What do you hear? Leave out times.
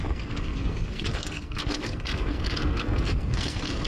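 Downhill mountain bike rattling and clattering over a rough dirt trail, with a constant run of quick, irregular knocks from the tyres and bike, over a heavy low wind rumble on the microphone.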